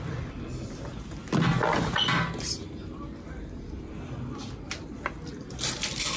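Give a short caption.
Intermittent handling sounds from a disposable aluminium foil roasting tray loaded with vegetables.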